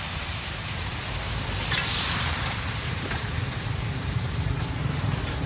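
Yellow pancake batter sizzling and bubbling in a hot wok, with a steady low rumble underneath.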